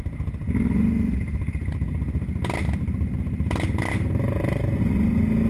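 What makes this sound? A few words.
ATV engine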